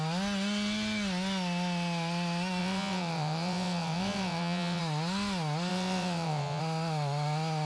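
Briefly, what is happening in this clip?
Two-stroke chainsaw running hard and cutting into oak wood, its engine pitch dipping and recovering again and again as the chain bites and clears.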